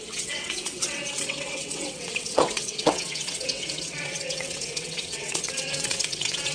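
Omelette frying in hot oil in a frying pan: a steady crackling sizzle, with two sharp knocks about two and a half seconds in.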